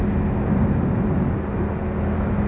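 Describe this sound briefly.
Linhai 500 ATV engine running at a steady cruising speed, its pitch holding level, with road and wind noise from riding.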